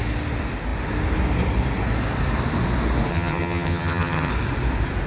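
Road traffic: cars passing on a multi-lane city street, a steady wash of tyre and engine noise.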